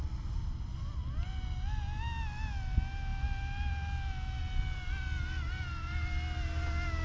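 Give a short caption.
Distant YUXIANG F09-S RC scale helicopter in flight.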